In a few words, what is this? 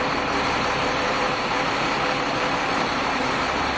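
vehicle engine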